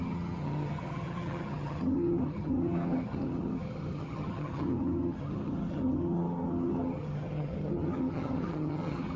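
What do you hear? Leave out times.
Dirt bike engine heard from on board while riding a motocross track, revving up and down as the throttle is opened and closed.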